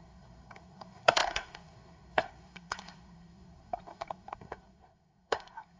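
Plastic clicks and rattles as the shutter blades of a truck grille's air-shutter assembly are pried out with a flathead screwdriver and handled: a quick run of clicks about a second in, a few single clicks and light ticks after, and one sharp snap near the end.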